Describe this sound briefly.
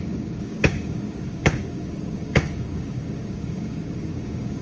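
Inflatable waterslide's electric blower running steadily, keeping the slide inflated.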